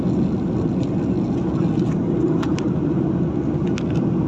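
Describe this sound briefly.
Steady airliner cabin noise in cruise flight, the low rumble of the engines and airflow heard inside the cabin.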